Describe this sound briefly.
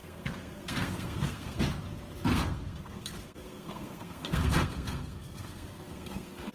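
Case SV250 skid steer's diesel engine running steadily while it lifts broken concrete driveway slabs, with about six loud crashes of concrete and steel.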